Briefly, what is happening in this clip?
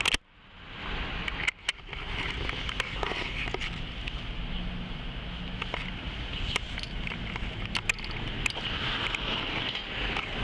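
Outdoor street ambience with car traffic, picked up on a handheld camera's microphone.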